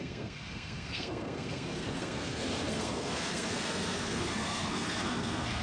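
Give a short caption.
Boeing 737-800's CFM56 jet engines at takeoff thrust during the takeoff roll and liftoff. A faint high whine early on gives way to a loud, growing roar.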